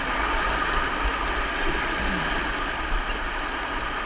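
River Derwent in spate, its fast high water rushing steadily, with a low rumble underneath.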